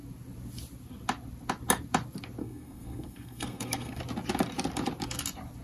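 Precision screwdriver and small screws clicking and rattling against a laptop's plastic bottom panel as the panel screws are taken out. A few sharp clicks come about one and a half seconds in, then a quicker run of small clicks and rattles from about four to nearly five and a half seconds in.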